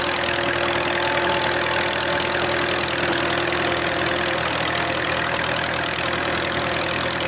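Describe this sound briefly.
Vintage tractor engine running steadily while ploughing.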